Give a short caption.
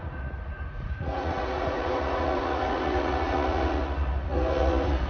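A grade-crossing bell rings steadily.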